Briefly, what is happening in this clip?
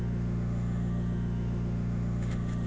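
A small engine running at a steady, unchanging speed, its low hum filling the whole stretch.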